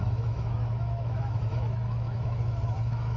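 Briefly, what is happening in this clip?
Engines of several combine harvesters running steadily under load as the machines push against each other, a heavy low drone, with crowd voices calling out over it.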